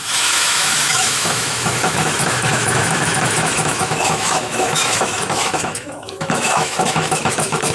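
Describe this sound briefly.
A steel spoon stirring and scraping thick besan batter in an aluminium pot, with repeated clinks and scrapes of metal on metal. Hot oil is being worked into the batter a little at a time.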